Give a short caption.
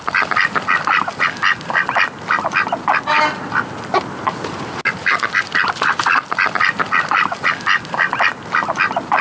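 Ducks quacking in quick, overlapping runs of calls.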